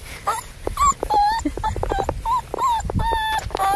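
German Shepherd puppy whining: a run of short, high whimpers, the last two longer and drawn out.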